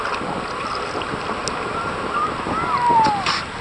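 Wind rushing over the microphone just above choppy bay water, with small waves lapping and slapping close by, swelling briefly near the end.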